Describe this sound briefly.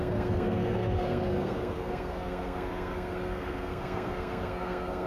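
Suzuki DT 9.9 two-stroke outboard motor running at speed, a steady drone heard from a distance across the water.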